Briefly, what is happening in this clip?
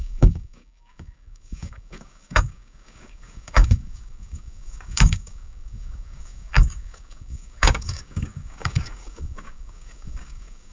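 A hard tool striking again and again.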